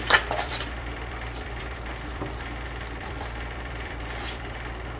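Paperback book being handled and opened: a short crisp rustle of the cover and pages about a third of a second in, then faint page handling over a steady low hum.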